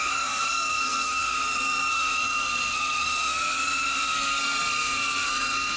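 DJI Avata FPV drone hovering on AFOIS low-noise propellers: a steady high-pitched whine from its four ducted props over a rushing hiss, shifting slightly in pitch as it holds position.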